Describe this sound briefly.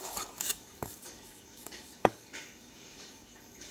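Handling noises from a coiled mosquito coil being pressed onto a small metal stand.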